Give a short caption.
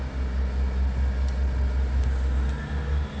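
Class 158 diesel multiple unit pulling away.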